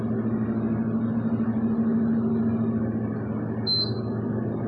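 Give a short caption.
KONE hydraulic elevator running.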